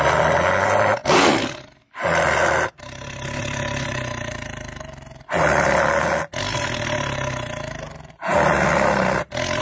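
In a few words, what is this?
horse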